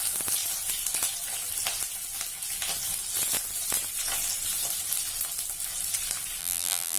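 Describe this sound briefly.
Chopped onions and garlic sizzling in hot sesame oil in a heavy black pot, stirred with a wooden spatula that scrapes and knocks against the pot.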